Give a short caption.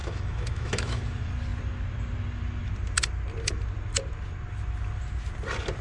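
Clicks and light knocks of a clamp meter's test leads and clips being handled against the electrical panel of an AC condenser unit while hooking up to test its run capacitor.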